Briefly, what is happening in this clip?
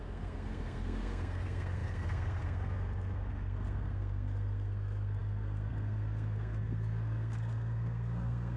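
Road traffic: motor vehicle engines running close by, a low steady hum that shifts in pitch as vehicles change.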